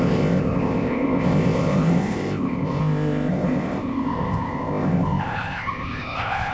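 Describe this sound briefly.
2014 Ford Mustang GT's 5.0-litre V8, through a Roush cat-back exhaust and heard from inside the cabin, revving up and falling back over and over through a drift, with the tires squealing.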